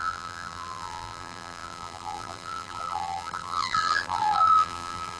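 Birds calling with warbling, gliding phrases, then a louder burst of descending calls about three and a half seconds in.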